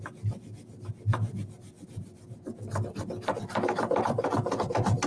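Wax crayon rubbed back and forth over paper laid on a leaf on a hard table, making a leaf rubbing. A few scattered scratchy strokes at first, then rapid, louder strokes from about halfway through.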